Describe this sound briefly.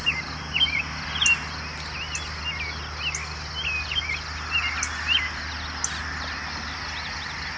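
Dawn chorus of birds chirping, with many short high chirps.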